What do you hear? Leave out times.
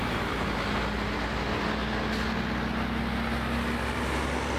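Heavy road traffic passing close by: diesel lorries, coaches and cars, with the low running of big truck engines rising and fading as each one goes by over a steady rush of tyre noise.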